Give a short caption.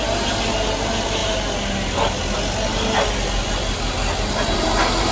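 Caterpillar E120B excavator's diesel engine running steadily.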